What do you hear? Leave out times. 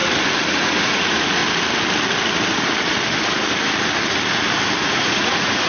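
Heavy surf breaking and rushing steadily.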